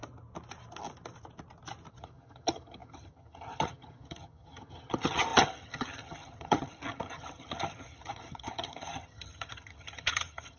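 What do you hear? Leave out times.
Paperboard carton being torn open and handled, with the foil stick packets inside rustling and crinkling: uneven bursts of tearing, scraping and crinkling packaging with sharp clicks and taps of card.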